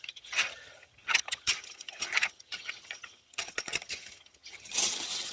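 Footsteps on loose scree: walking boots crunching on small stones that clink against each other, in irregular steps, growing louder and denser about four and a half seconds in.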